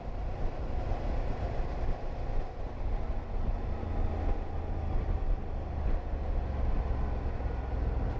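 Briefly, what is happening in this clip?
Suzuki motorcycle being ridden at city speed: the engine running under a steady rush of wind on the microphone, with a heavy low rumble.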